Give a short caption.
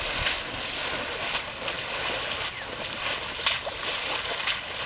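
Asian elephant wading through a shallow river, its legs sloshing and splashing through the water with each step.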